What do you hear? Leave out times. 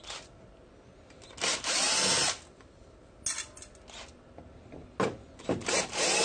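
Cordless drill-driver unscrewing small screws from a circuit board.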